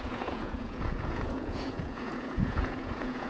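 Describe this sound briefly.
Mountain bike (2016 Ibis Mojo HD3) riding down dirt singletrack: wind buffeting the camera microphone, with rolling tyre noise and scattered knocks and rattles from the bike over rough ground.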